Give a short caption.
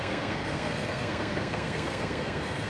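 A freight train's tank cars and covered hopper cars rolling past. Their steel wheels make a steady, continuous noise on the rails.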